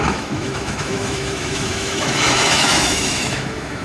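Ski jumper's skis landing and running down the plastic matting of a summer ski-jump landing slope: a short knock near the start, then a swelling hiss of the skis sliding on the mats that peaks about three seconds in and fades.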